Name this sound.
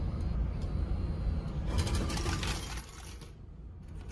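change machine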